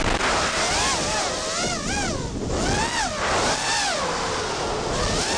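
FPV racing quadcopter's brushless motors and propellers whining, the pitch swooping up and down with quick throttle changes, over wind rushing on the onboard microphone. Near the end the whine jumps up and holds a high steady pitch as the throttle is punched for a climb.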